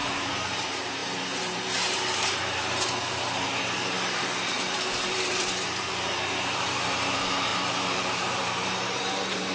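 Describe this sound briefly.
Kenmore upright vacuum cleaner running steadily while it is pushed over carpet. Scattered crackles and ticks come from grit and debris being sucked up.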